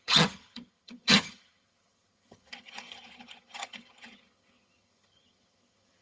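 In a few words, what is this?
drill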